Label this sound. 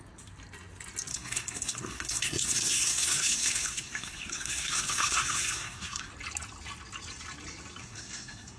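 draining oil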